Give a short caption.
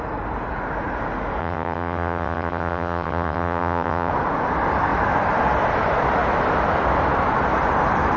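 City street traffic.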